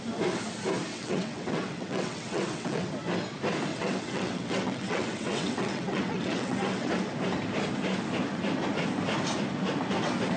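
Ivatt Class 4 2-6-0 steam locomotive pulling away with a freight train: exhaust chuffs with hissing steam, the beats quickening as it gathers speed. Goods wagons rumble past over the rail joints.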